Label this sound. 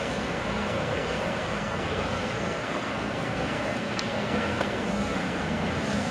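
traffic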